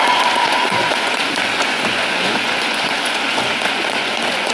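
Large audience applauding, many hands clapping at once, slowly easing off.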